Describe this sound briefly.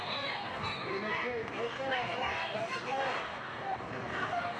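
Basketball game in a large echoing hall: many short sneaker squeaks on the hardwood court, a ball bouncing, and players and spectators talking and calling out.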